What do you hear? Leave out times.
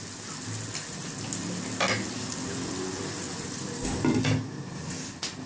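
Water spinach being stirred in a steel pot of hot water with a wooden utensil, over a steady hiss, with scattered knocks and scrapes against the pot.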